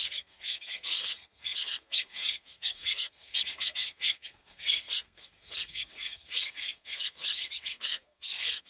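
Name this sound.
snipe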